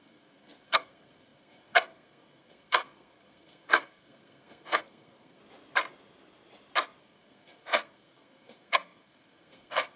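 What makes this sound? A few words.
clock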